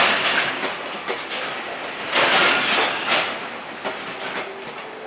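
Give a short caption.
Container freight wagons rolling slowly past, their wheels clattering and knocking over rail joints and points, with a few short high-pitched wheel squeals.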